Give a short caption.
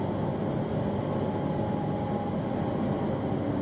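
Steady running noise inside a moving JR East Joban Line train, wheels on rail.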